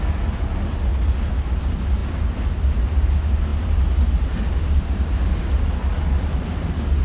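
A diesel-hauled freight train passes: the locomotive goes by, then a string of covered grain hopper wagons rolls past with a steady wheel-and-rail noise over a low rumble.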